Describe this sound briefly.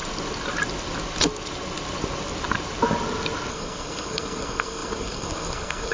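Underwater sound picked up by a snorkeler's submerged camera.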